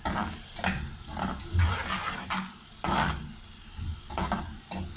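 Sliced onions sizzling as they fry in oil in an aluminium pot, with a spoon stirring and scraping against the pot in irregular strokes. The onions are just starting to turn golden.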